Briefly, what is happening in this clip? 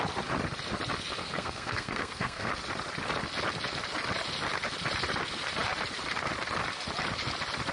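Running noise of a moving vehicle, with wind buffeting the microphone in a rough, crackling rush.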